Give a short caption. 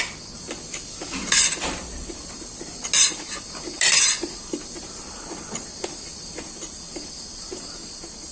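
Metal spoon and fork clinking and scraping against a plate while scooping up corn kernels.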